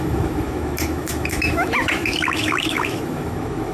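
Indian ringneck parakeet chattering: a few sharp clicks, then a quick run of short chirps rising and falling in pitch for about a second and a half.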